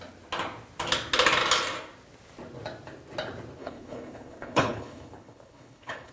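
A screwdriver turning out the screws that hold a dryer's top panel on, with metal scrapes and clicks against the sheet-metal cabinet: a longer scrape about a second in and a sharp click later on.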